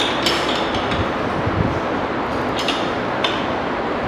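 A few light clicks and clinks from hands taking hold of the metal collar of a permeameter mould, over a steady background hiss.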